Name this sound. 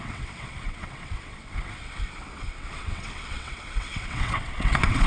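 skis on snow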